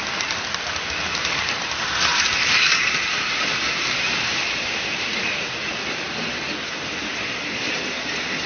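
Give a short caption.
HO scale model freight cars rolling past on the track: a steady rolling noise with fine, rapid clicking of the wheels over the rail joints and a thin steady high whine.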